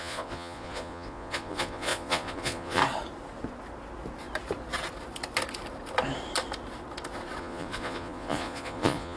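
Hands handling a clear plastic model-locomotive packaging case: scattered, irregular clicks, taps and crinkles of the plastic, with a brief squeak about five and a half seconds in.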